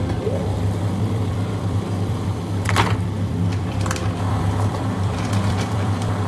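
Water bubbling at a boil in a small enamel saucepan, with a steady low hum underneath. About halfway through there is a sharp click, and a lighter one a second later, as frozen shimeji mushrooms and strips of fried tofu are dropped into the pot.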